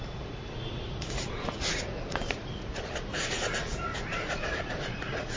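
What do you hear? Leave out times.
Handwriting on paper: faint scratching strokes in short, irregular bursts.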